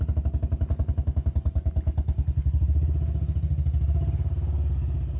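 Motorcycle engine running at a steady pace, with a fast, even pulsing beat.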